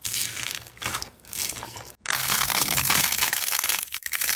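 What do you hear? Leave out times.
Slime being pressed and worked by hand in a string of short clips: the crackling crunch of foam beads in slime under a pressing hand, and squishing of sticky slime and clay, in bursts with quieter pauses between.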